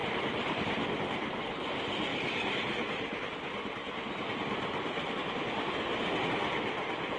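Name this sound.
train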